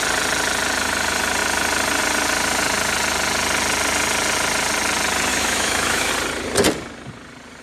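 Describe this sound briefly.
Holden Captiva 2.2-litre four-cylinder turbo diesel idling steadily.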